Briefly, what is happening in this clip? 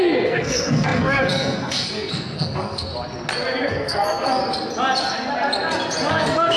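Basketball game sound: a ball dribbling and bouncing on a hardwood court, with players' voices calling out indistinctly throughout.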